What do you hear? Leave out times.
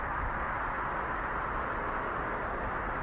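RC One Xtreme quadcopter's motors and propellers whining at a distance, the pitch sliding slowly down and up as it flies, over steady wind noise on the microphone with a few low thumps.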